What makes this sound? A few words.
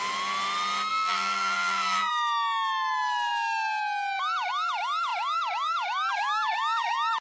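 siren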